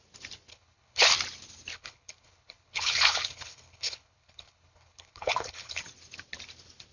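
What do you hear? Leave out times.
Hands splashing and sloshing through shallow muddy water in irregular bursts, with water trickling in between, as fish are groped for by hand.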